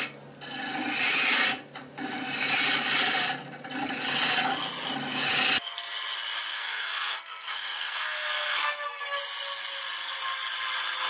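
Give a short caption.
Wood lathe motor humming.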